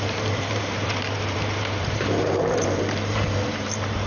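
Bench rotary enamelled-wire stripping machine running, its electric motor giving a steady hum. There are a few short ticks and a louder stretch about halfway through as the enamelled leads of toroidal choke coils are pushed into the spinning stripping head.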